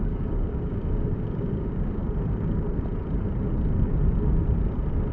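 Steady wind rush and tyre rumble from a bicycle riding along an asphalt road.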